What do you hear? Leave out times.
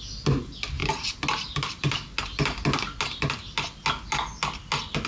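A metal stirrer clicking against the sides of a plastic mixing cup as paint is stirred by hand.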